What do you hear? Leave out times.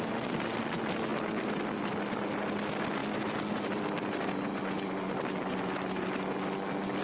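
Yamaha FZ150's single-cylinder engine running on the road.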